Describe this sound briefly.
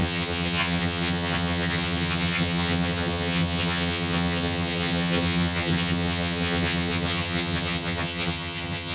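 Wood fire burning in a fireplace: a steady hiss of flames with frequent sharp crackles and pops from the burning logs.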